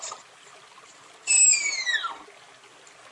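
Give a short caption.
Tapir calling: shrill, high-pitched whistling squeals, each gliding steeply down in pitch, in short bouts of several calls.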